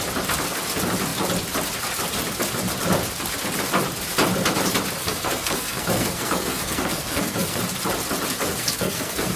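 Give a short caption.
Steady rain falling on a roof: an even hiss with scattered louder single drops striking now and then.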